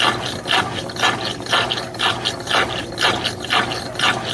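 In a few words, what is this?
washing machine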